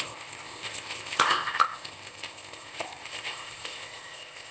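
Raw boneless chicken pieces frying in hot oil in a clay handi, with a steady sizzle that swells loudly about one and a half seconds in. A spatula stirs the pieces, clicking against the clay pot a few times.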